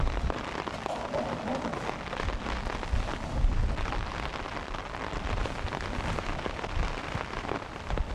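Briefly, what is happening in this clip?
Heavy rain falling steadily, with low gusty rumbles of wind at times.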